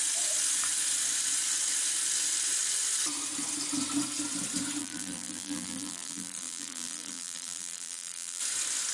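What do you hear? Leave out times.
Fresh water running steadily into a small plastic guinea pig drinking bottle as it is filled.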